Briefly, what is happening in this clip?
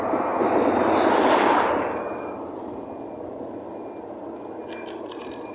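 Traffic passing on the street.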